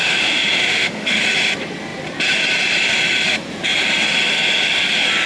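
Sewing machine stitching in four runs, stopping briefly between them.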